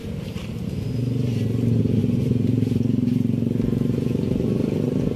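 An engine running, growing louder about a second in and then holding steady.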